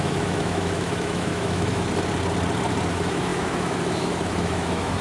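Volkswagen Eurovan-based Rialta motorhome's engine idling with a steady low hum, left running to bring the transmission fluid up to temperature.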